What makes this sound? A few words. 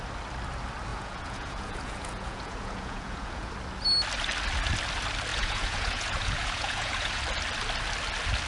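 water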